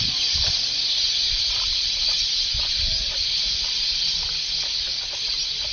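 Outdoor lakeside ambience: a steady high-pitched hiss-like drone from the surrounding woodland, with low wind rumble and bumps on the microphone.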